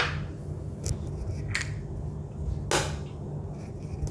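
A handful of sharp taps and clinks, the loudest about three seconds in and ringing briefly: a glass bowl and a metal spoon knocking as an egg is made ready to be cracked, the spoon tapped against the eggshell.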